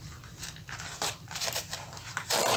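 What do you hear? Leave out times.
A small cardboard crayon box being handled and turned over in the hands: soft, scattered rustling and scraping of the packaging.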